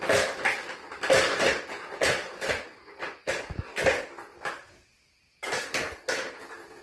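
Plastic balls knocking and rattling around the tiers of a tower-of-tracks cat toy as a cat bats at them: a busy run of knocks for about five seconds, a short pause, then a second flurry that fades out.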